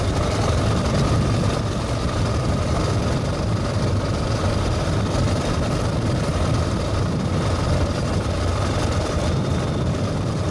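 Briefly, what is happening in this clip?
Motorcycle riding along a dirt road: the engine running steadily under a constant rushing noise of wind and travel.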